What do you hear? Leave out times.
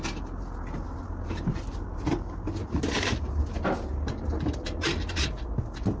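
Scattered, irregular clicks and knocks of grill parts and hardware being handled during assembly, over a steady low hum.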